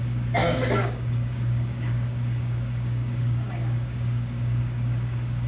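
A steady low hum runs throughout, with a short burst of a voice about half a second in and fainter voices later.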